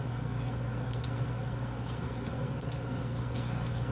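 Two pairs of short, faint clicks from computer input at a desk, one about a second in and one near three seconds, over a low steady hum.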